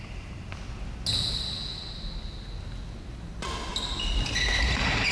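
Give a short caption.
Sports shoes squeaking on a badminton court floor.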